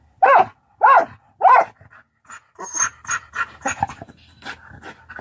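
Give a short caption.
A dog vocalising in play.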